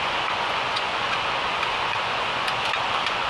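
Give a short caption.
Light, irregular clicks and taps of small metal parts as a portable camping gas stove is unpacked and fitted together by hand, over a steady background hiss.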